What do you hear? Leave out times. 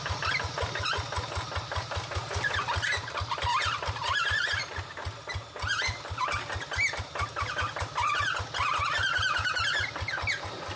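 Two-wheel hand tractor's single-cylinder diesel engine running with a fast, even chugging as the cage-wheeled tractor is worked through mud.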